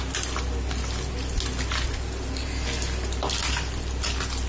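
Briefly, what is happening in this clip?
Soft, irregular wet squelches and clicks of a bare hand squeezing and turning masala-coated raw chicken pieces in a steel bowl, working the marinade into the meat, over a steady low hum.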